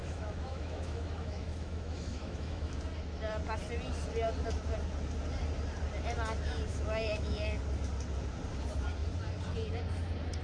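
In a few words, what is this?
bus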